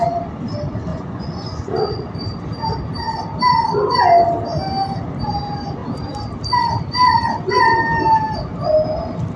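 Dogs whining and howling in a shelter kennel: a string of short, high cries, many falling in pitch, with a louder yelp at the start and another about three and a half seconds in.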